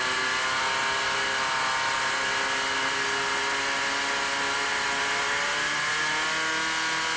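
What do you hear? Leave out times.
Portable fire-sport pump's engine running flat out at a high, steady pitch, driving water through the hoses to the nozzles.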